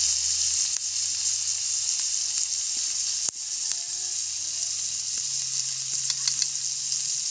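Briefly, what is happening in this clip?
Sago palm weevil grubs (abatod) frying in a pan: a steady sizzle with a few sharp pops.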